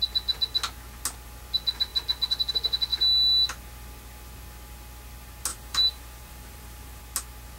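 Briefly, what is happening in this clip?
Handheld RC transmitter beeping as its buttons are pressed to step the aileron sub-trim.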